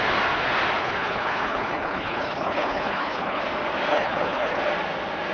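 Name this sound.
jet airliner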